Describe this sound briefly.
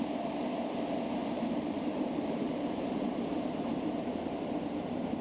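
Electric subway train running on rails: a steady loud rumble of wheels and running gear.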